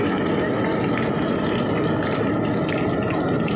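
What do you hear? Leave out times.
Battered potato chops deep-frying in hot oil in an iron kadai: a steady sizzle with scattered small pops and crackles.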